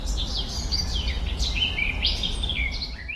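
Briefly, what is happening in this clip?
Several birds chirping and trilling over a steady low rumble.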